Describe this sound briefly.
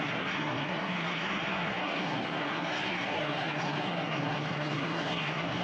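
Jet engines of an Air Seoul airliner at takeoff power, heard as continuous loud jet noise.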